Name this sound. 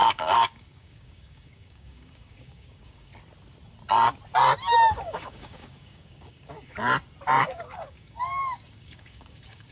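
goose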